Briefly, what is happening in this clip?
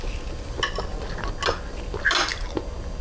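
Close-miked chewing of a mouthful of laphing, with irregular crunches, wet mouth sounds and swallowing. A few sharper crunches stand out.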